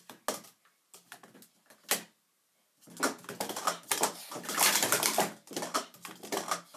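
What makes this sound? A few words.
stacking cups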